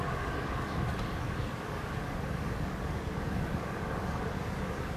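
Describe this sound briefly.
Goodyear Zeppelin NT airship's propeller engines making a steady drone as it passes overhead.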